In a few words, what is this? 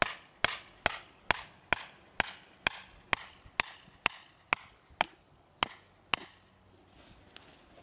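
mallet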